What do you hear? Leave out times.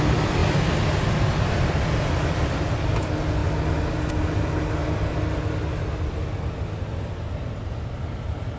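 Lincoln 1116 conveyor pizza oven running hot: the steady hum and air rush of its blower fan and conveyor drive, with a steady tone over the hum.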